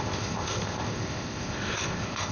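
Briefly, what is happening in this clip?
A few light clicks and taps from small items being handled.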